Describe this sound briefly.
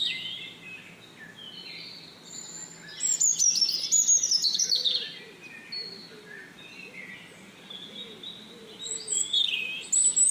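Songbirds singing.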